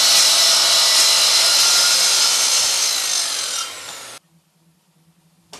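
Festool TS 75 EQ plunge track saw cutting through a walnut board along its guide rail; the cut eases off and stops about four seconds in. A single knock follows near the end.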